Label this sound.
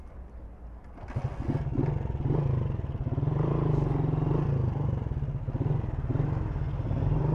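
motorcycle engine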